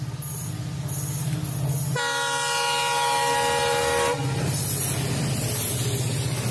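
WDP4D diesel locomotive approaching with its engine running, then sounding one long horn blast of about two seconds. It passes close, and the passenger coaches roll by with wheel and rail noise.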